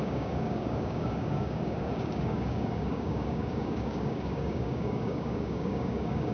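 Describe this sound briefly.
Steady engine and road drone of a coach bus cruising at highway speed, heard inside the passenger cabin.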